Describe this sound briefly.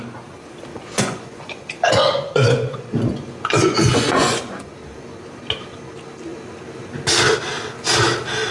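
A man retching and gagging, with coughs and heaving breaths, in irregular bursts with pauses between them.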